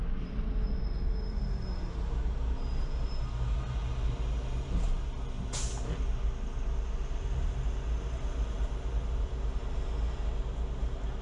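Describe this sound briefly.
Solaris Urbino 18 articulated city bus driving, a steady deep engine and road rumble heard on board.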